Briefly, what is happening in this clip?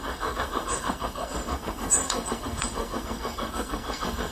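Steam locomotive working toward the listener from a distance: a faint, steady, rapid beat of exhaust.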